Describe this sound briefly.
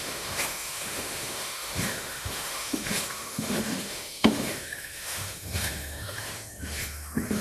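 Potatoes, radish pods and fresh peas sizzling in masala in a karahi while a wooden spatula stirs them, with a steady frying hiss and repeated knocks and scrapes of the spatula against the pan.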